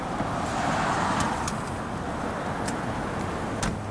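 Road traffic: a car passing on the street, its noise swelling about a second in and then slowly fading, with a few sharp clicks.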